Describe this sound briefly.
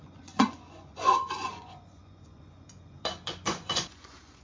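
Metal spoon clinking against cooking pots: a few taps in a cast-iron pot, a quick run of light ticks.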